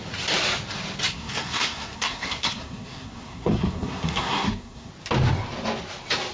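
Knocks, bumps and light scrapes of a large MDF torsion-box table top being handled on edge and moved into place against a wall, with two heavier low thumps about three and a half and five and a half seconds in.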